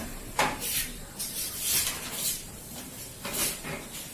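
Felt board duster wiping marker writing off a whiteboard: a series of short rubbing swishes, several close together in the middle.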